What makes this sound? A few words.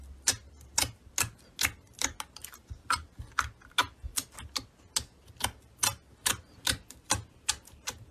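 slime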